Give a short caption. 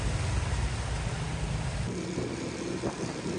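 Motor vehicle engine running steadily while moving along a road.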